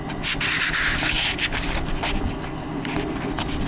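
Paper rustling as the pages of a paperback book are handled and turned: a cluster of soft swishes and crackles in the first two seconds, then a few fainter ticks.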